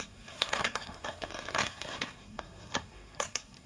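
Adhesive frisket film being picked up at its edge with a pin and peeled off an acrylic-painted canvas: faint scattered crinkles and small ticks.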